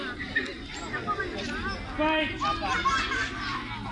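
Many children's voices chattering and calling out at once, several overlapping.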